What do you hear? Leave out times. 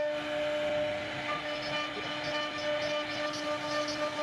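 CNC router spindle running with a steady high whine as its bit cuts a relief pattern into a wooden panel, over a hiss of cutting noise.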